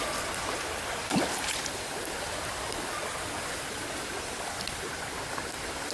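A short plop about a second in as a baited fishing hook and line drop into a calm river, followed by a few faint clicks over a steady outdoor hiss.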